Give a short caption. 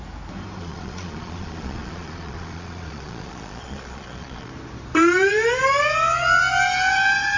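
Low vehicle engine and traffic noise.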